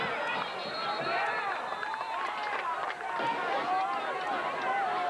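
Crowd of spectators talking over one another, a steady babble of many voices with no one voice standing out.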